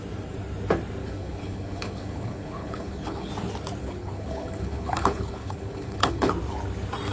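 A steel ladle stirring boiling dal in a metal pot, with liquid sloshing and sharp knocks of the ladle against the pot, one about half a second in and several more in the second half, over a steady low hum.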